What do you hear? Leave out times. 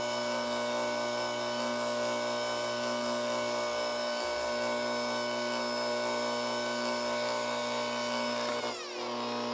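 Bosch Compact Kitchen Machine stand mixer's motor whining steadily as it beats flour into chocolate cake batter.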